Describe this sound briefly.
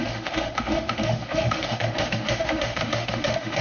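Wire whisk beating pancake batter in a plastic bowl: fast, steady clattering strokes in three long stretches, broken by short pauses.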